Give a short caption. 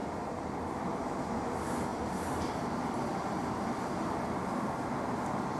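Gas-fired glory hole, the glassblowing reheating furnace, running with a loud steady rushing noise from its burner and blower, with a couple of brief faint hisses on top.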